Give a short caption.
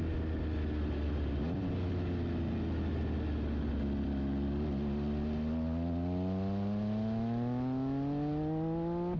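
2019 MV Agusta Brutale RC's three-cylinder engine through an SC Project titanium exhaust, ridden on the road.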